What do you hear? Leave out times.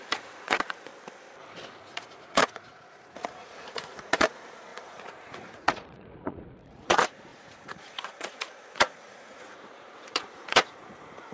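Skateboards on concrete flatground.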